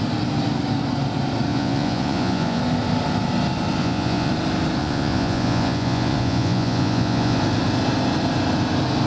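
Car engine idling steadily, its pitch drifting slightly up and down.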